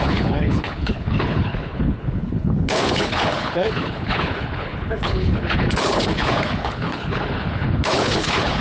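Three rifle shots fired at a slow pace, about two to three seconds apart, each trailing off in an echo, over a steady low rumble.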